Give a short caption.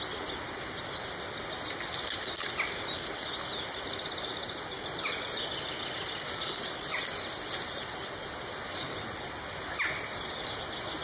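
Songbirds calling over a steady outdoor background.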